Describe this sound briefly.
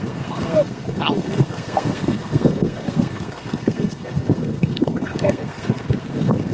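Wind buffeting the microphone aboard a small sailboat under sail, with water washing past the hull and short knocks.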